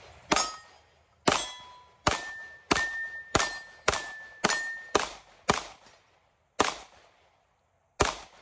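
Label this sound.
pistol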